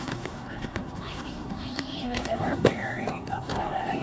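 A small hand tool digging and scraping into loose soil, with scattered sharp clicks and crunches as it bites into the dirt. Quiet whispered voices come in near the middle and the end.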